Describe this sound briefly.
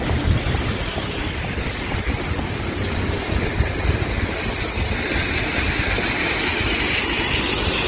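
Wind buffeting the microphone over a steady hiss of heavy rain and traffic on wet streets.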